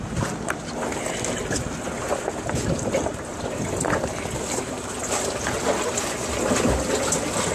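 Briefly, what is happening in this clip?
Rustling and scattered knocks of a handheld camera being moved and covered, over a steady wash of wind and water noise.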